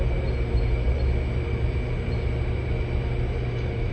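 Yaskawa MH50-20 welding robot and its controller running during a test cycle as the arm moves, giving a steady low hum with a faint steady high tone.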